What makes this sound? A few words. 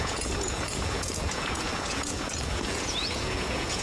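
birds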